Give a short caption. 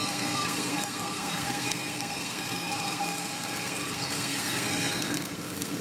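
Flux-cored arc welding (FCAW) on carbon steel plate in the vertical 3G position: the arc crackles and sizzles steadily.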